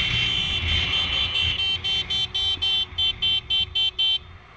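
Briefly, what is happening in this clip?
Motorcycle riding at road speed, heard from a helmet camera: steady engine and wind noise on the microphone.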